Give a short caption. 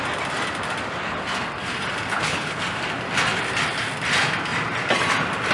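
Norfolk Southern double-stack intermodal train's container well cars rolling past: a steady noise of steel wheels on the rails with frequent clanks and clicks. A brief high squeal comes late on.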